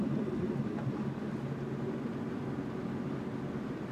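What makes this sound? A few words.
car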